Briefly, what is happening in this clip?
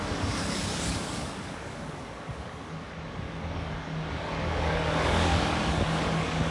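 Road traffic: several cars driving past one after another, each swelling and fading.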